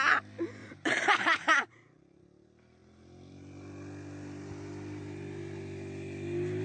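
Small four-wheeler's engine running at a steady pitch, faint at first and growing steadily louder from about two and a half seconds in. Before it, a burst of loud voice cuts off abruptly about one and a half seconds in.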